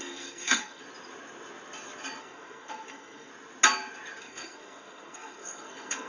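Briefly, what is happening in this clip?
Steel fence wire clinking as it is worked by hand into a join.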